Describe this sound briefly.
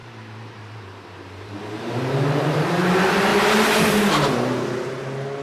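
Seat Leon FR 1.4 TSI turbocharged four-cylinder petrol engine accelerating past, heard through its stock exhaust with the front silencer (resonator) removed.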